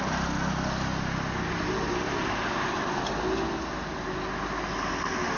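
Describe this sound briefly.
Road traffic passing close by: engine hum and tyre noise from cars on the street.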